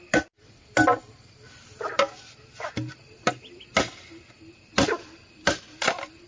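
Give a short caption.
Bamboo being chopped with a blade.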